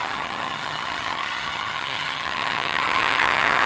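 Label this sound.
ambient noise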